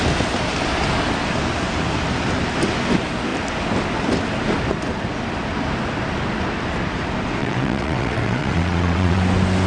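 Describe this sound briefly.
City street traffic on rain-wet roads: a steady wash of passing cars and tyre noise.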